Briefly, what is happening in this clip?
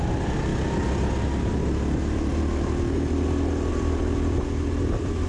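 Go-kart engine at racing speed, heard from on board, its pitch rising and falling again and again as the kart accelerates out of corners and slows into them.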